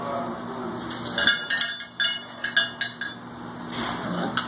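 A litter of puppies eating from metal feeding dishes: a run of sharp metallic clinks and rattles as they push and nose the dishes, starting about a second in.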